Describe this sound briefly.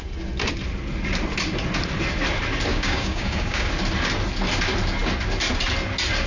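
Moving passenger train heard from inside a sleeper carriage.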